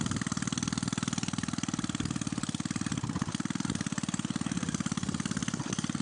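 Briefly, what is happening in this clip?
Small motorcycle engine running steadily while riding along, heard from the bike itself, with a steady rushing noise over it.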